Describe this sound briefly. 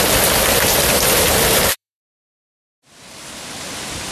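Heavy rain falling steadily, an even hiss, broken by edits.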